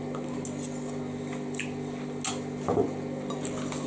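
Metal knife and fork clicking and scraping against the dish while a portion of lasagne is cut and lifted out: a few scattered light clinks, the sharpest about two and a half seconds in, over a steady low hum.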